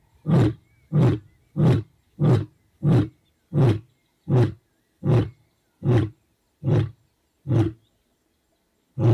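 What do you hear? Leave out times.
Male white lion roaring a full territorial bout at rival males. There are three long, deep roars.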